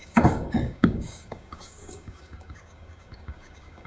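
Stylus writing on a tablet screen: three short taps and scratches within the first second or so, then faint ticks of smaller strokes.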